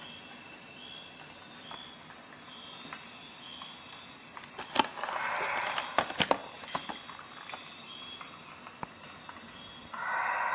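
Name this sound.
plastic packaging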